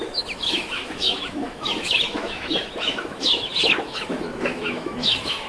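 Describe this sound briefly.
Small birds chirping continuously, with three longer drawn-out animal calls.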